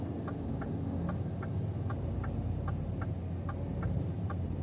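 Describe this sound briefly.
Diesel engine and road noise of a Scania R500 truck heard inside the cab.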